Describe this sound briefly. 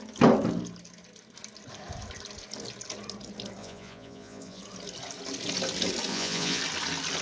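Water draining out of the opened drain-pump filter of a Bosch front-load washer into a plastic bag tied over the opening. This is the standing water of a washer that won't drain (E13 code), let out by hand.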